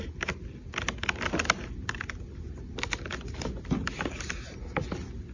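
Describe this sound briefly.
Leather strap being pulled and worked through a leather rosette and saddle slot.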